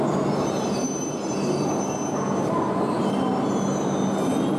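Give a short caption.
Shinkansen train moving slowly along a station platform.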